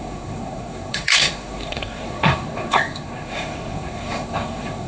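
A few sharp clicks: a spatula knocking against a glass baking dish, one loud knock just over a second in and two lighter ones a second or so later.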